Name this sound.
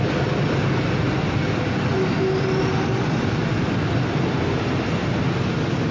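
ambient noise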